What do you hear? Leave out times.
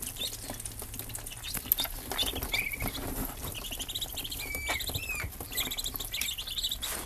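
Muscovy ducklings peeping.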